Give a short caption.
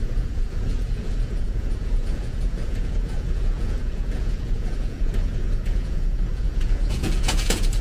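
Steady low rumble of the ferry's engine, which keeps the ship vibrating.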